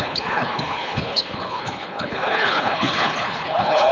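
A basketball being dribbled on a hardwood court, bouncing repeatedly, over the murmur of an arena crowd.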